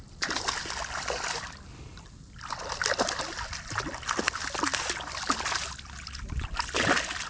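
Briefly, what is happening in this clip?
Water splashing in several bursts as a hooked redfish thrashes at the surface while it is being landed.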